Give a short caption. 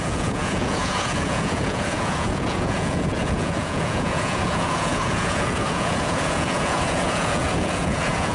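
Moving vehicles on a road: steady engine and road noise.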